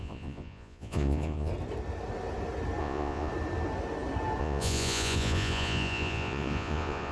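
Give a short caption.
A Series 3000 resistance-controlled electric train (Semboku/Nankai) running along a station platform: a continuous rumble of wheels and running gear.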